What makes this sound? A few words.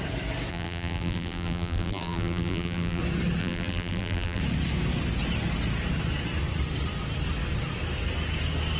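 vehicle engine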